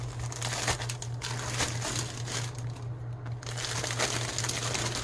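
Clear plastic bag crinkling as it is handled and small bags of diamond painting drills are slid out of it, an irregular crackle over a steady low hum.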